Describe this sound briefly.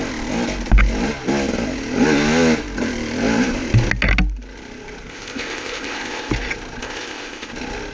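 Dirt bike engine revving up and down in short bursts as it is ridden over a rough woods trail, with clatter and knocks from the bike.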